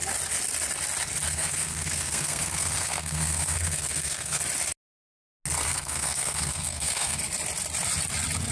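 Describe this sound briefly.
Small open wood fire crackling under a steel pot of water: many small sharp cracks over a steady hiss.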